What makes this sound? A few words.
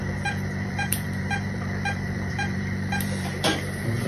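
patient monitor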